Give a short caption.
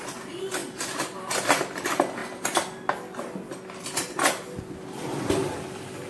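Kitchen utensils and containers being handled: a run of short clinks and knocks of a spoon against jars and a bowl.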